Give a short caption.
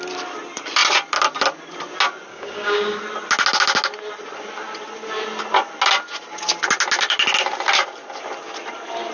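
Piston with new rings being tapped down through a ring compressor into a cylinder of a Mitsubishi 4D56 diesel engine block with a wooden hammer handle: a series of sharp metal clicks and knocks.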